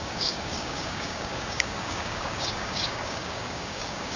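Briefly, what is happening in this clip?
Small birds chirping in short, high calls over a steady outdoor hiss.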